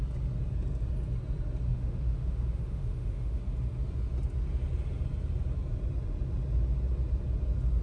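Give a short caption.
Steady low rumble of a two-door Jeep Wrangler JK, heard from inside the vehicle.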